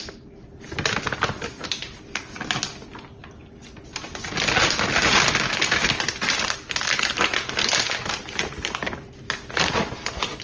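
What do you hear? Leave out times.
Disposable plastic piping bag crinkling and rustling in gloved hands in irregular bursts as it is cut and a piping tip is fitted.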